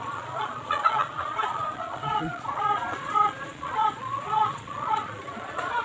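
Domestic chickens clucking, a run of short repeated clucks about two or three a second.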